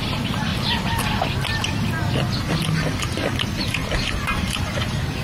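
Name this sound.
clicks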